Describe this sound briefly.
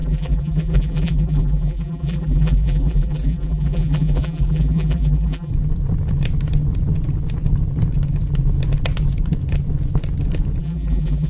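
Open fire burning, crackling and popping irregularly over a steady low rumble.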